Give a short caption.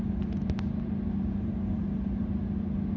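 ElectroAir electrostatic air cleaner arcing inside its collector cell.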